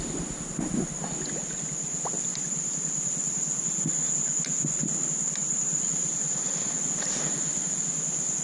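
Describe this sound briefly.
Steady high-pitched drone of insects calling, one unbroken note, with a dozen or so sharp clicks and knocks scattered through it.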